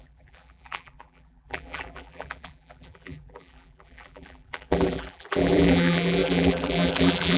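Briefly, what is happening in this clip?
Some clicks and handling noises.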